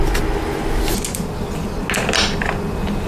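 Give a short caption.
Wooden jig parts being handled and fitted together by hand: scattered small knocks and clicks of wood on wood, with stretches of sliding and rubbing, over a steady low hum.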